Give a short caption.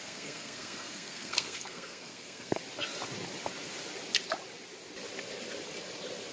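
Steady rushing of a shallow flowing stream.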